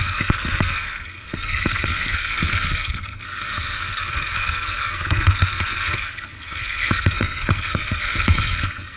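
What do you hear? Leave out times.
Skis scraping over snow through a series of turns.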